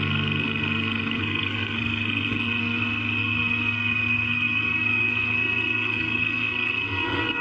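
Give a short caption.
Motorcycle engine running at a steady cruising speed while the bike rides along a road, with road and wind noise, picked up by a camera mounted low by the front wheel. The engine note holds steady throughout.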